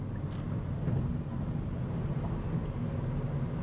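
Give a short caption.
Steady low drone of a car cruising at highway speed: engine hum and tyre noise on the road surface.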